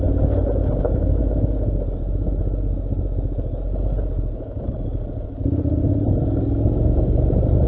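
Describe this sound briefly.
Honda NC700 motorcycle's parallel-twin engine running as it rides over a rough gravel track, heard from on board with wind noise and rattling from the rough surface.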